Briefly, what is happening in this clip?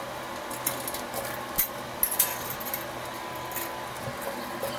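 Metal snap hooks and chains clinking in scattered clusters of sharp clicks as hanging bars are handled and clipped on a steel Pilates trapeze frame, over a faint steady hum.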